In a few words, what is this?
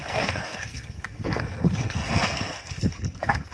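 water splashing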